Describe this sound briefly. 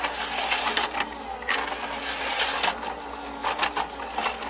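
Battery-powered penguin-slide toy running: its motorized plastic staircase whirring with rapid, irregular clicking and clattering as the penguin figures climb the steps and roll along the track.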